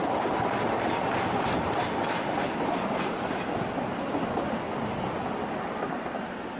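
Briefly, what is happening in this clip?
Narrow-gauge steam locomotive working a train of slate wagons, its rapid exhaust beats fading away.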